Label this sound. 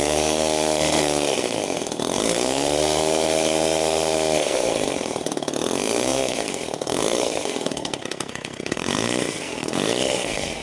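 chainsaw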